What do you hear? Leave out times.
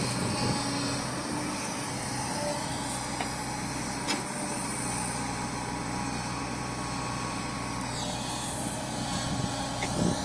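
JCB 140 tracked excavator's diesel engine running steadily under load as it digs soil and loads a tipper truck.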